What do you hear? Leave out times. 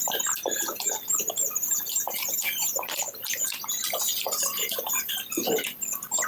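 Close eating sounds of a person eating by hand: wet lip-smacking and chewing with many small sharp clicks as fingers gather rice off a banana leaf. A thin, high wavering trill runs steadily behind it.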